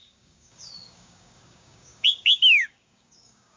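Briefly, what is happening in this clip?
Female red-whiskered bulbul giving sharp, chattering 'jiak' calls.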